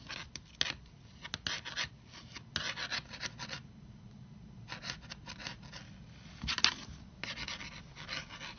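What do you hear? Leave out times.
A Sharpie marker and a cat's claws knocking and scraping on a wood-grain floor as the cat paws at the marker: scattered light clicks and scratches.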